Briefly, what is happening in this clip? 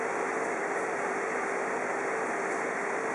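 Steady, loud roar of a chassis dyno's large ducted cooling fan blowing air at the front of a car.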